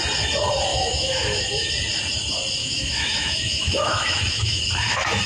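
Night chorus of crickets and other insects: a steady high chirring with an evenly pulsing trill. A couple of sharp clicks come near the end.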